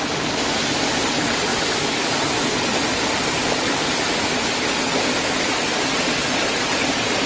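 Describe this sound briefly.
Steady rush of white water as a mountain stream pours over boulders at the top of a small waterfall.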